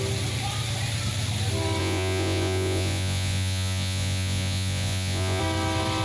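Union Pacific diesel locomotive sounding its multi-chime air horn in long blasts: one ends just under half a second in, a second runs from about one and a half seconds in for a second and a half, and a third starts near the end. A steady low rumble from the passing locomotive and train runs beneath the horn.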